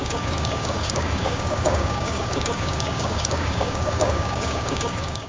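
Chickens clucking with small birds chirping: many short repeated calls that stop abruptly near the end.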